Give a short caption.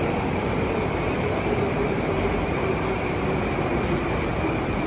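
Moscow Metro train running.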